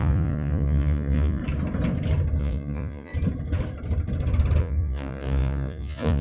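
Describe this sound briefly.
Diesel engines of a JCB 3DX backhoe loader and a farm tractor running.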